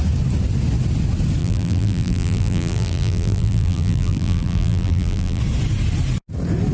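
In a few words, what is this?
motorcycle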